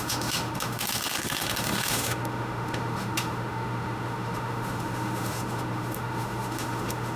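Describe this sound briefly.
Paper wrapper of a Band-Aid adhesive bandage crinkled and torn open by fingers: many small crinkles and clicks.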